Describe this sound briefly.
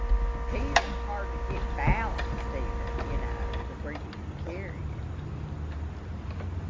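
A pressure washer's engine running with a steady low drone and hum, under a few indistinct voices.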